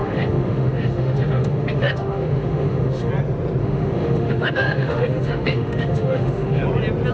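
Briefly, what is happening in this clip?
Steady low drone of a jet airliner's cabin in flight, with engine and air noise unchanging throughout.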